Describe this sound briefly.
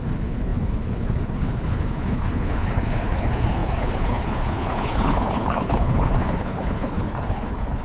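Steady low rumble of a car driving on city roads.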